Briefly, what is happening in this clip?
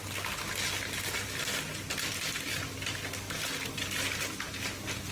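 Raisins going into a pan of cooking menudo: rapid, irregular small clicks and crackles over a steady low hum.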